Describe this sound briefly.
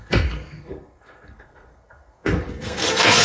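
Scattered wooden knocks and clatter as a cabinet is handled and pushed into place.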